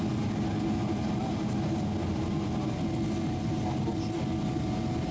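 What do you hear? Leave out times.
Cabin noise inside a Boeing 777-300ER in flight on its descent: a steady rush of air and engine noise with a few steady hums from its GE90-115B turbofans. It starts abruptly just after the opening.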